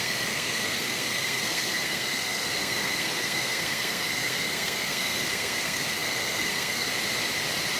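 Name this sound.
jet engine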